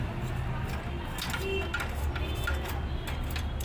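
Hand screwdriver loosening a nut on a photocopier's metal cover bracket: light, irregular metallic clicks and ticks, several a second, over a steady low hum.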